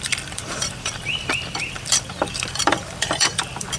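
Eating sounds: chopsticks and skewers clicking against plates, mixed with chewing. They come as an irregular scatter of short, sharp clicks, the loudest a little over three seconds in.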